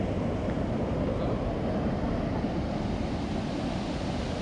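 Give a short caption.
Muddy floodwater rushing over a road and down its bank in a steady, low rushing noise.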